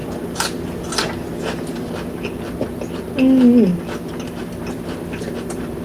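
Close-miked mouth sounds of people eating: wet chewing and lip-smacking clicks, with a short hummed "mm" that falls in pitch about halfway through.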